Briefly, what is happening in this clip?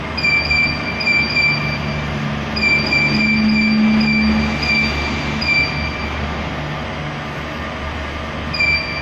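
Check weigher touchscreen giving short high key-press beeps as settings are typed in.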